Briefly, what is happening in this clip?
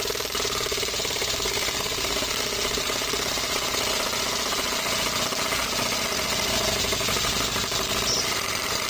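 Small two-way oscillating engine running on the combustion gas of a slow-burning black-powder fuel grain, beating rapidly and evenly over a steady hiss. It starts with a sharp onset.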